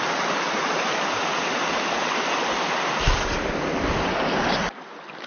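Shallow mountain stream rushing over stones close to the microphone, with a few knocks of handling on the camera about three seconds in. Near the end of the fifth second the rushing drops abruptly to a quieter, muffled hiss as the camera goes into the water.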